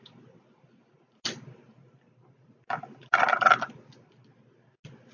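Eating sounds from hands and mouths working seafood: a few short clicks and smacks, with a brief crackly patch about three and a half seconds in.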